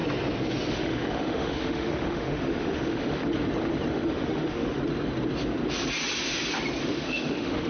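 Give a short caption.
Steam locomotive moving slowly, a steady heavy rumble and grind.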